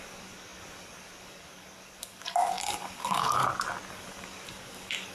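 Thick mango juice poured from a steel bowl into a drinking glass: after a quiet start, a sudden knock, then about a second of wet glugging and splattering, and a small click near the end.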